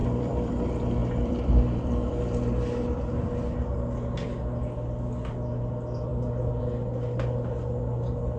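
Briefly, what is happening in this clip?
Reef aquarium water running: a steady trickle and splash of water circulating through a JBJ Flatpanel 65-gallon all-in-one tank, over a steady low hum.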